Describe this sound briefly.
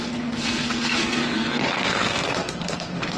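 Feed pellets poured from a bag into plastic buckets, a rattling pour with scattered clatters.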